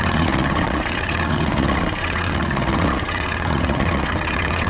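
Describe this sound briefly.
Straight-piped Farmall H tractor's four-cylinder engine running loud through its open exhaust stack.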